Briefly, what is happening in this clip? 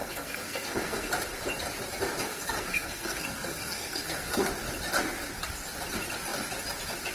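A bull race: steady rushing noise as a yoked pair of bulls drags a wooden beam over the dirt.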